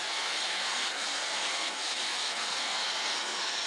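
Electric arc welding on a steel ship hull seam: a steady hiss from the welding arc.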